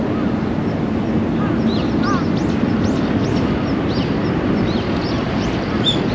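Steady low rush of wind and water, with many short, high chirps from several small birds calling throughout.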